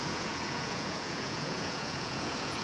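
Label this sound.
bus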